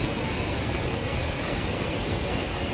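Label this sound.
river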